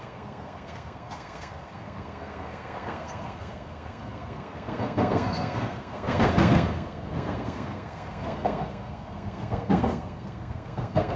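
Running noise of an E8 series Shinkansen heard from inside the passenger car at speed. A loud rushing swell comes about halfway through, and sharp wheel clacks on the track follow a few times near the end.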